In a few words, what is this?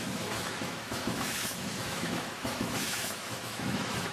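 packing line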